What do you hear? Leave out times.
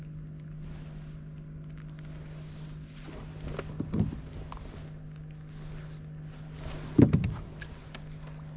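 A small electric motor hums steadily in a boat.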